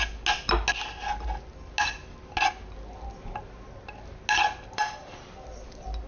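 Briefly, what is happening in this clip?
A utensil clinking and scraping against a pan as hot stir-fried tofu and carrots are scooped onto a plate.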